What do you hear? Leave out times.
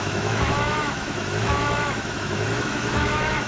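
Daihatsu Hijet mini truck engine revving up and dropping back again and again as the fully loaded truck, in four-wheel-drive low, tries to crawl out of a mud hole and stays stuck.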